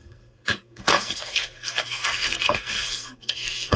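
Bone folder scoring black cardstock: a sharp tap, then a scratchy scrape of about two and a half seconds as the tip is drawn along the card. Another tap comes near the end.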